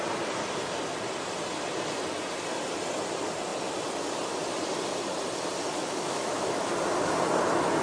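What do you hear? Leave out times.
Ocean surf: waves breaking and washing up the beach in a steady rush.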